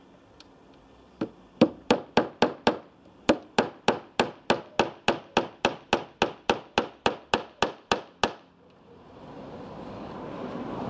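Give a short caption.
Hammer nailing into a timber cabinet frame.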